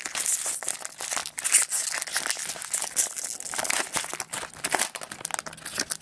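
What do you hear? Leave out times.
Foil wrapper of a 30-card Topps baseball jumbo pack crinkling as it is torn open and pulled apart by hand.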